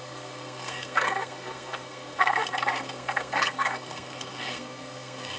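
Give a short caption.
Hands rubbing and shifting suit-trouser fabric across a sewing machine bed, in short irregular scratchy rustles, over a steady low hum.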